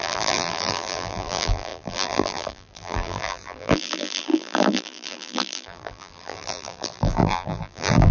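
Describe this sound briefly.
White paper wrapping rustling and crinkling as a package is unwrapped by hand.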